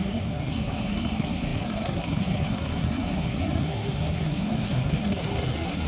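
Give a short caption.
AH-64 Apache attack helicopters running on the ground, their twin turboshaft engines and rotors making a loud, steady drone.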